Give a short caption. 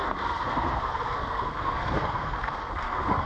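Shallow seawater splashing and churning around a stingray that is held by its tail and beats its wings in the shallows, a steady rush of water noise.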